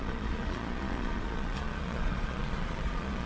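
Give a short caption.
New Holland 4030 tractor's diesel engine running steadily under load, heard from inside the cab, with only slight shifts in engine pitch.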